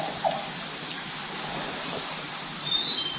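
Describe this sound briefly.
Steady, high-pitched insect chorus of forest insects.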